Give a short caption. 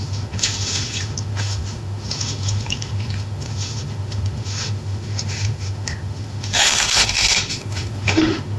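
Close-miked mukbang eating: a plastic-gloved hand squishing and mixing rice and side dishes, with soft wet smacks and chewing.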